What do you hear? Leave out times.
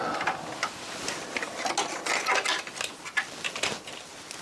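Hands working on the parts of an opened CD player: an irregular string of small, sharp clicks and knocks of plastic and metal.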